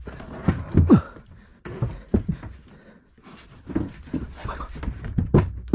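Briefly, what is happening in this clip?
Irregular thunks and knocks as a sink unit is shifted, turned over and pushed into place by hand, mixed with a man's grunts and panting from the effort.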